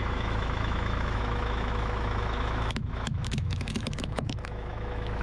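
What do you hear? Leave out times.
A 7-ton truck's engine running steadily at low speed, cut off for a moment several times.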